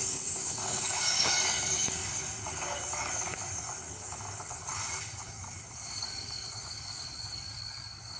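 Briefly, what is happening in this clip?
Vintage railway passenger coaches rolling past on a curve, their wheels rumbling and squealing with high steady tones against the rails.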